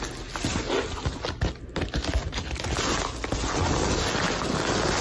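Padded paper mailer crinkling and rustling as it is handled and torn open, the crackling getting louder and denser over the last second or so.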